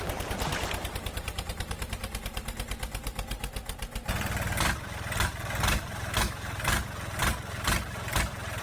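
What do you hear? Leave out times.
Vehicle engine sounds, added as effects.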